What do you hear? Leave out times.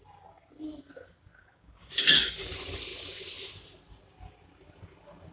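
Two light clicks.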